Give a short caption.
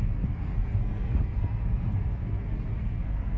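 Road noise of a moving car heard from inside the cabin: a steady low rumble of tyres, engine and wind that does not let up.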